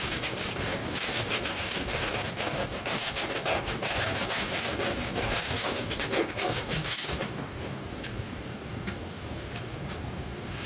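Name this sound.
paintbrush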